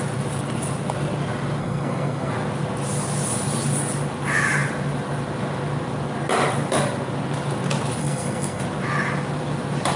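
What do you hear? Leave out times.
A few short animal calls, like a bird cawing, over a steady low hum, with several sharp knocks or taps.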